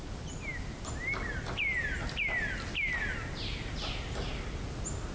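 A bird calling: a run of about seven whistled notes, each sliding down in pitch, roughly two a second, with short high chirps at the start and near the end. A low steady rumble lies underneath.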